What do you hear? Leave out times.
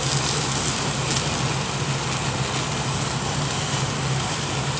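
Open gas flame under a wire grill with whole fish charring on it: a steady rushing flame noise with faint crackles and sizzling from the fish, over a steady low hum.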